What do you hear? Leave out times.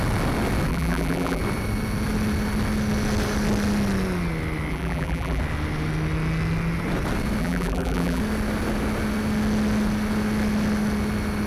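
Brushless electric motor and propeller of a Multiplex FunCub RC plane in flight, heard from an onboard camera: a steady whine with wind rushing over the microphone.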